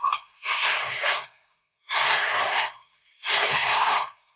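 Clockwork tin toy dog running on its wound spring: its mechanism gives out a short burst of mechanical noise about every second and a half, three full bursts here.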